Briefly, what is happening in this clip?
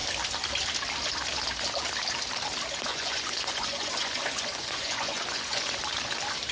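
Heavy rain falling steadily, a continuous hiss of rain scattered with many small close drip and splash clicks.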